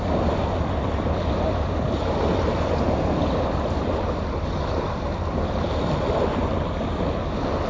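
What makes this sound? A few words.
waves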